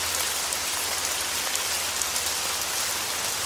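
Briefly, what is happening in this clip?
Steady light rain, an even patter of drops on a surface.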